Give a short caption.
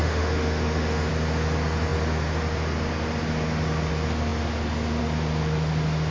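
A 52 m truck-mounted concrete pump runs as its boom unfolds: a steady, heavy engine drone, with hydraulic tones that come and go and shift in pitch as the boom sections move.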